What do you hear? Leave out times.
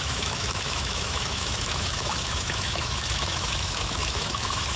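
A thin stream of water pouring into a pond, trickling and splashing steadily.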